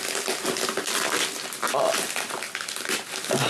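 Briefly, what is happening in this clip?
Packaging being crinkled and rustled in irregular bursts as hands pull and squeeze at a mailed package, trying to tear it open without scissors.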